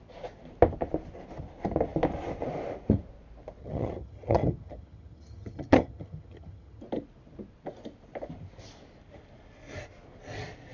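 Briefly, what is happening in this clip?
Knocks and clatters of a board being handled and set against the rail of a sliding-head board cutter.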